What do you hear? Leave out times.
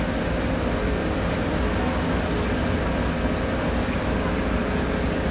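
Concrete mixer truck's diesel engine running steadily: a constant low rumble with a steady hum, mixed with street noise.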